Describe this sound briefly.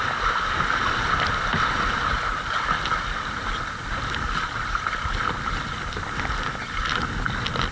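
River water rushing and splashing against a kayak's hull through shallow rapids, with wind buffeting the microphone.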